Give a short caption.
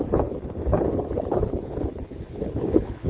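Gusts of wind buffeting the microphone, rising and falling irregularly.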